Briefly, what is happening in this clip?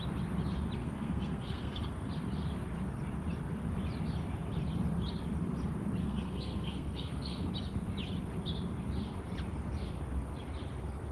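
Small birds chirping in quick, repeated short notes over a steady low rumble from a jet airliner flying high overhead.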